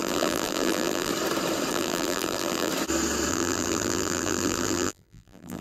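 High-speed countertop blender running at full power, grinding dried turkey tail mushroom pieces into a fine powder. Its sound shifts abruptly about two and a half seconds in, and it cuts off suddenly near the end.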